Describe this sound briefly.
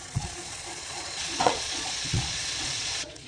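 Hot dogs frying in hot oil in a frying pan, a steady sizzle with a few soft knocks.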